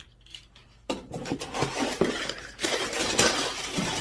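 Packing material in a cardboard box rustling and crinkling as hands dig through it, with small clicks and knocks. It starts about a second in after a near-quiet moment.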